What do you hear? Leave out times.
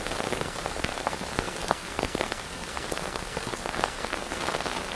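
Heavy rain falling steadily on wet pavement and street: a dense, even hiss of drops with a low rumble underneath.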